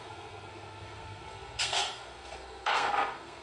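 Kitchenware clattering against a stainless steel pot twice, about one and a half and two and a half seconds in (the second louder), as sliced mushrooms are tipped from a glass bowl into cream sauce and stirred with a spatula. A low steady hum runs underneath.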